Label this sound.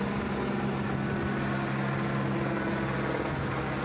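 helicopter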